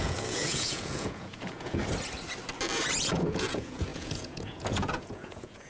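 Cardboard carton of a heavy ice maker scraping, rubbing and squeaking against the floor and hands as it is tipped over onto its top, loudest about three seconds in.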